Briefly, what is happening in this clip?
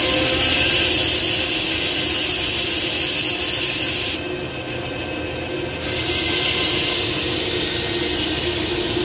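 Belt grinder with a 120-grit belt running over a contact wheel, with a steel spear socket pressed against it in two grinding passes: a loud, high hiss of steel on abrasive.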